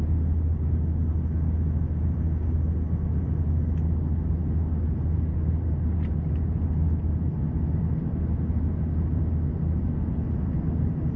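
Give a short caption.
Cabin noise inside a Bombardier Dash 8 Q300 turboprop airliner on its landing approach: the steady drone of the engines and propellers.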